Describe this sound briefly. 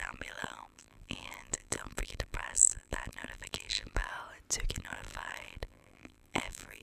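Whispered speech close to a microphone, with small clicks between the words.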